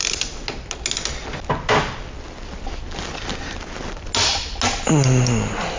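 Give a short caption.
Socket ratchet or torque wrench clicking in short strokes as a connecting-rod bolt is run down to 40 ft-lb.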